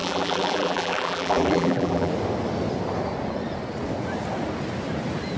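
Water pouring and splashing into a leather hiking boot during washing, a steady rushing splash that is loudest about two seconds in and eases off toward the end.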